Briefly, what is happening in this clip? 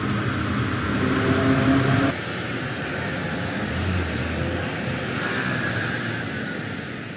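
Outdoor street traffic noise: a steady hum of passing cars and scooters.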